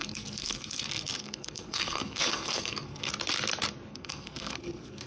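Foil wrapper of a Topps Big League baseball card pack being torn open and crinkled by hand: a run of crackly rips and rustles, loudest about halfway through, then fading near the end.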